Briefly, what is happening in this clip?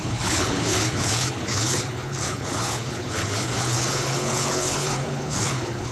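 Monster truck's supercharged V8 engine running loud, revving up and down repeatedly.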